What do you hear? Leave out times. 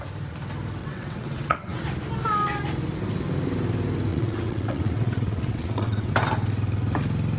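Cleaver chopping pork on a round wooden chopping block.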